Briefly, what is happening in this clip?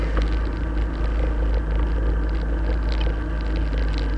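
Motorcycle engine running steadily at a low cruising speed, heard from a camera strapped to the bike, with a heavy low wind rumble on the microphone.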